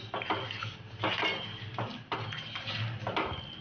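Ladle stirring thick gravy in a nonstick kadai, knocking and scraping against the pan about seven times at irregular intervals.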